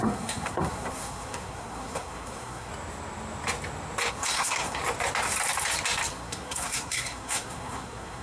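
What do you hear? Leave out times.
Lug nuts clinking and rattling against the wheel studs as a car wheel is refitted and the nuts are started by hand.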